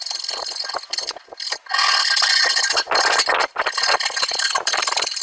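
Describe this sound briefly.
Hand saw cutting through a wooden board in back-and-forth strokes, with several short pauses.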